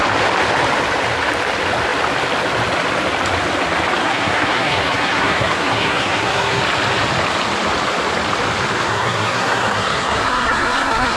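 Small rocky mountain stream flowing over mossy stones and a little cascade: a steady rush of water that cuts off abruptly near the end.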